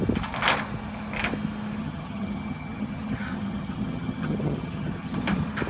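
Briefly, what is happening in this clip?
Flatbed tow truck running with a steady hum, with a few short clanks scattered through as the wrecked car is hooked up to the tilted bed.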